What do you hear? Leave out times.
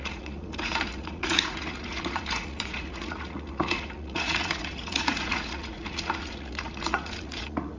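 Ice cubes clinking in a clear cup as iced coffee with milk is stirred with a glass straw.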